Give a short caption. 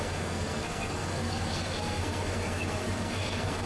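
Low, steady drone of the NR, AN and DL class diesel locomotives on an approaching freight train, still in the distance, with a few bird chirps now and then.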